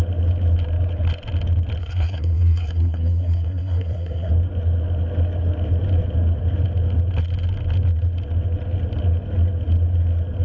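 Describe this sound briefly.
Steady wind rush and low buffeting on the bike-mounted camera's microphone as a mountain bike rolls fast along asphalt, mixed with the tyres' road noise.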